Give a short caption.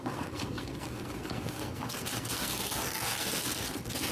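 Paper packaging rustling and crinkling as a small cardboard box is opened and its paper-wrapped contents are pulled out.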